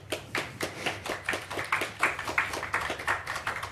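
A small audience applauding: many separate hand claps in an irregular patter that stops near the end.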